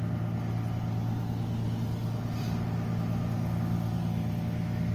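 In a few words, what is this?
truck engine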